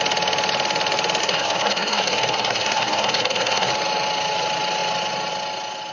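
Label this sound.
machine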